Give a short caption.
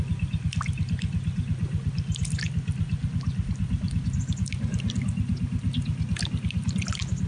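A bare hand squelching and groping through soft wet mud and muddy water, feeling for fish, with scattered small wet clicks and drips. A steady low rhythmic throb runs underneath and is the loudest thing throughout.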